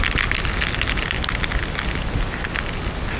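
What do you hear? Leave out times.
Blizzard snow pelting the camera, irregular sharp ticks and crackles over a faint low wind rumble.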